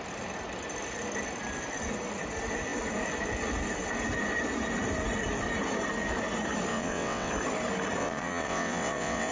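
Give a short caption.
Grooved pulley wheels of a backcountry cableway cage running along its steel wire cable.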